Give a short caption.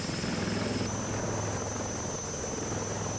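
HAL Rudra armed helicopter hovering close by.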